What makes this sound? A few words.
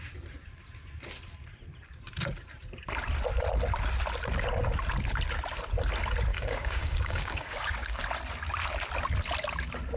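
water splashing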